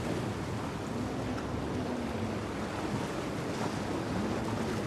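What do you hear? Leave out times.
Outboard motor on a small center-console boat running at speed through choppy water, its pitch rising and falling over and over, over a steady rush of waves and wind on the microphone.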